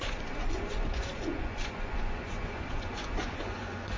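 Plastic net cups clicking sharply a few times as they are handled and pushed into the holes of a PVC pipe. A faint low bird call comes in about a second in.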